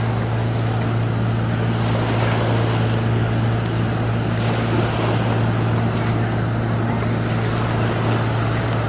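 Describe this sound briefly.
Rigid-hull inflatable boat running at speed, its engine a steady low drone over the rushing of the hull and wake through the water, with some wind on the microphone.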